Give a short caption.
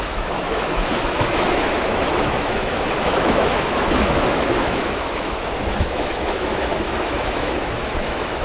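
Sea waves washing steadily against the shore, with wind rumbling on the microphone.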